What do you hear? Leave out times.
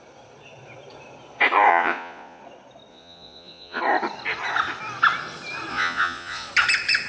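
A pack of dholes (Indian wild dogs) calling as they mob a leopard they have treed.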